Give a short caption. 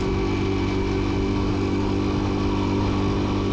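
Rieju Marathon Pro 125 MRT enduro motorcycle's 125 cc single-cylinder engine running under way.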